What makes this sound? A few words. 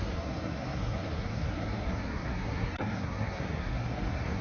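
dam spillway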